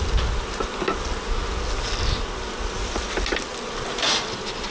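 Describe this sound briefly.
Many honey bees buzzing steadily around an open hive, a constant hum of several pitches.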